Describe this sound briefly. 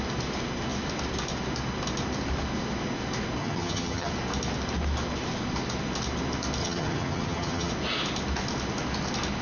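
Irregular light clicks of a computer keyboard and mouse, a few of them sharper, over a steady low background rumble.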